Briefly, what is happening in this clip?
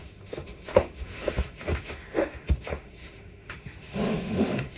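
Handling noise from plastic-gloved hands pressing cake mass into a silicone popsicle mould and setting wooden sticks: a series of light knocks and taps.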